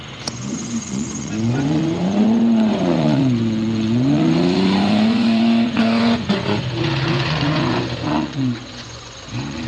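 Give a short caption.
Off-road 4x4's engine revving hard, its pitch swooping up and down again and again as the throttle is worked while the wheels spin in sand.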